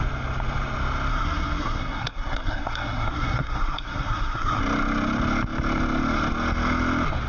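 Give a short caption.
Dirt bike engine under way on a dirt trail, its pitch climbing and dropping several times as the rider opens and closes the throttle.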